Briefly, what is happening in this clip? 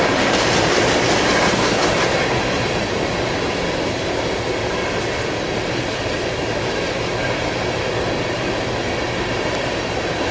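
Freight train of ethanol tank cars rolling past.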